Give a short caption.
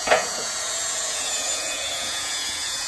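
Cordless drill running steadily under load, driving a homemade log turner that rolls a heavy log on a sawmill bed.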